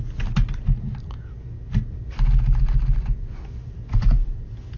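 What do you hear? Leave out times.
Typing on a computer keyboard: irregular keystrokes in short runs with pauses between.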